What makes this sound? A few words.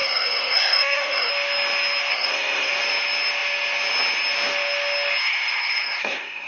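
sleeping pad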